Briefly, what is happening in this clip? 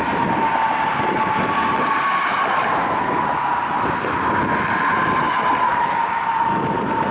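Freight train of covered hopper cars rolling slowly through a curve: a continuous rumble of wheels on rail with a steady, slightly wavering squeal from the wheels grinding against the rail.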